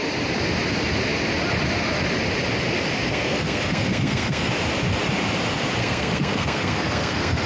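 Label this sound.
waterfall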